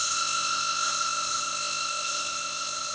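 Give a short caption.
cHP-120B micro electric RC helicopter in flight: a steady high-pitched whine from its motor, gears and rotor.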